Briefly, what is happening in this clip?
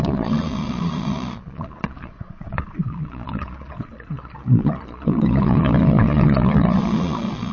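Scuba diver breathing through a regulator underwater: a short hiss on each inhale.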